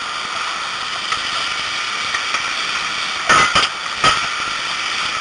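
A steady hiss, with three sharp knocks or cracks between about three and four seconds in.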